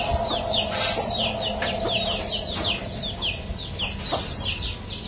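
Birds chirping: a long run of short, falling peeps, a few each second, over a faint steady hum.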